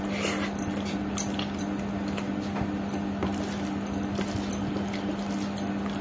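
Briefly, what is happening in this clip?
Close eating sounds from a person eating khichdi by hand: chewing and small mouth clicks, with fingers mixing soft rice on a steel plate. A steady low hum runs underneath.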